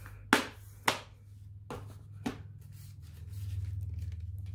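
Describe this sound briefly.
VHS cassettes and hard plastic clamshell cases being handled: a run of sharp plastic clacks and knocks over a low steady hum.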